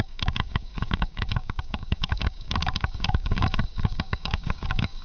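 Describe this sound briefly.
Mountain bike ridden fast over a rough dirt trail: dense, irregular rattling and knocking from the bike and tyres over roots and rocks, with wind rumble on the rider-mounted camera's microphone.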